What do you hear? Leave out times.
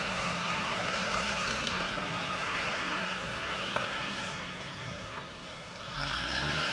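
Heavy diesel construction vehicles, a dump truck and a front-loader tractor, running steadily.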